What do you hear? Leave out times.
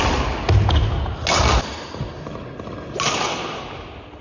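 Badminton singles rally on a wooden sports-hall floor: sharp racket strikes on the shuttlecock, thudding footsteps and short sneaker squeaks, each strike echoing in the hall.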